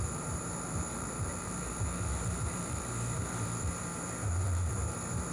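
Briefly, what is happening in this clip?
A steady background drone with several constant high-pitched tones over an uneven low rumble, mechanical in character, with no single event standing out.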